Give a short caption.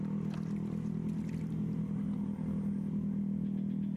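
An engine running steadily with an even hum.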